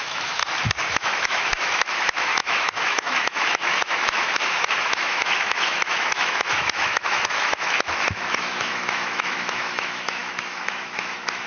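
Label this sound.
audience applause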